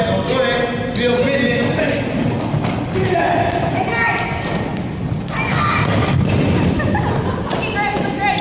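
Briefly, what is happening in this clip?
Voices and shouts of a group playing scooter-board hockey, echoing in a large gymnasium, with thuds of the ball and boards on the hardwood floor.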